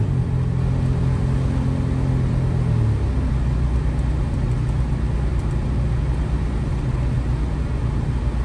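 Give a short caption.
Catless, straight-piped 2015 Ford Taurus Limited's exhaust droning at a steady cruise.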